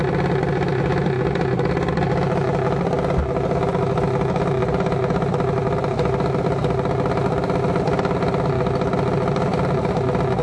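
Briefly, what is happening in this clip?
Junior dragster's single-cylinder methanol engine idling at the starting line.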